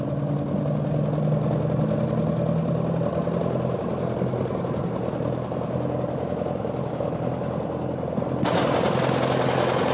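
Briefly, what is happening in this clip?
Ferguson tractor engine, run on TVO (tractor vaporising oil), idling steadily with a low, even hum.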